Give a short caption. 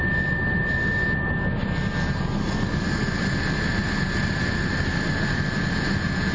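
Helicopter in steady flight heard from inside the cabin: a constant, loud rotor and engine noise with a steady high whine running through it.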